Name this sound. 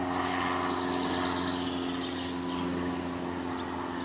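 engine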